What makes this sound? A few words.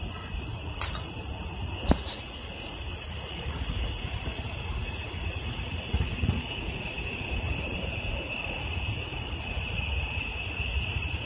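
background noise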